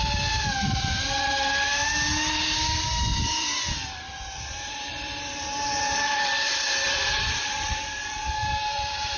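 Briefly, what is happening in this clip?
The twin brushless motors and propellers of a 3D-printed RC Avatar Scorpion gunship in flight: a steady high whine whose pitch rises and falls with the throttle, growing louder and fainter as the model moves about.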